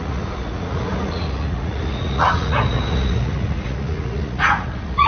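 Dogs giving short, sharp barks and yips, a pair about two seconds in and several more near the end, over a steady low background rumble.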